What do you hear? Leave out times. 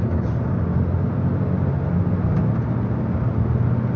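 A car's engine running steadily under road and tyre noise while driving along a highway, a low, even drone with no marked changes.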